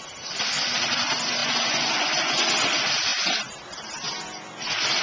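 Aerosol spray-paint can hissing in two long bursts as black paint goes onto the panel. The first burst starts about half a second in and lasts about three seconds. After a short pause, the second burst starts about four and a half seconds in.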